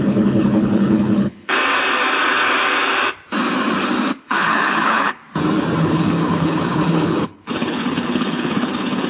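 A portable sound machine's speaker steps quickly through its preset sounds. It starts with a humming, pulsing machine drone, then plays a run of hiss-like noise tracks, some duller and some brighter. Each track stops with a short silence as the next one comes on, five switches in all.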